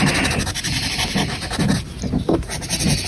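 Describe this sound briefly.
A wooden pencil shading on sketchbook paper: faint, scratchy strokes that come in short spells with pauses between them.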